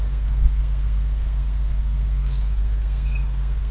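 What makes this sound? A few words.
computer keyboard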